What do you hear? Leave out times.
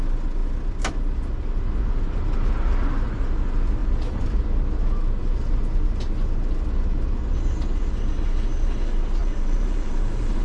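Iveco Urbanway 12 city bus running, heard from inside the cab: a steady low engine and road rumble.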